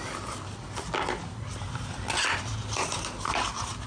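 Cardboard packaging being handled: a few short scrapes and taps as a black inner compartment is lifted out of a tablet's box.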